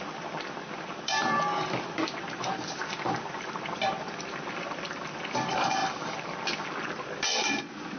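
Curry simmering gently in a pan, with several clinks and knocks of a ladle against the pan, and a louder clang near the end as the stainless steel lid is set back on the pan.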